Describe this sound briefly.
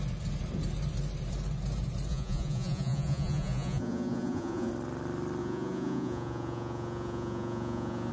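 Car engines in a run of short driving clips.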